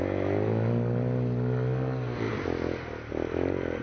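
Kawasaki KLX dirt bike's single-cylinder four-stroke engine revving up and pulling steadily under load through a shallow river crossing, then easing off and running unevenly, with some clatter, about halfway through as the bike climbs out onto gravel.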